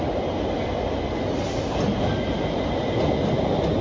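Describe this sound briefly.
A Stockholm metro C30 train running along a platform.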